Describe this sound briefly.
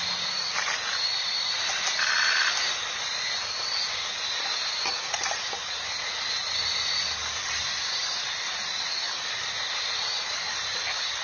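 Steady hiss of forest ambience.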